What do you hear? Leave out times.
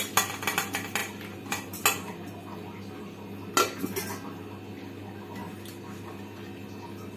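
Metal kitchenware clanking and clinking as an aluminium pressure-cooker pot is tipped over a stainless-steel strainer and bowl, pouring out boiled amla (Indian gooseberries) and their cooking water.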